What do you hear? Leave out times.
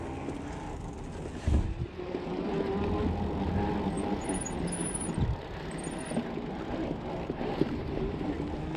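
Mountain bike riding fast over a dirt singletrack, heard from the handlebar: a continuous rough rumble of tyres and rattling frame and components.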